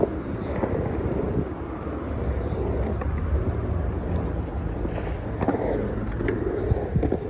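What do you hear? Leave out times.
Skateboard wheels rolling over a concrete bowl, a steady rumble, with a few sharp clacks of the board.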